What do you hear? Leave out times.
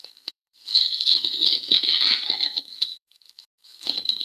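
Thin black plastic courier bag being torn open and crinkled by hand, in several bouts with short pauses between them and a few sharp snaps.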